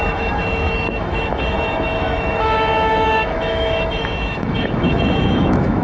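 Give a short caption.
Horns sounding in several steady tones at once, breaking off and starting again a few times over a constant background rumble, with a few sharp pops.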